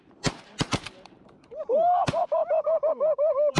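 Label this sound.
shotgun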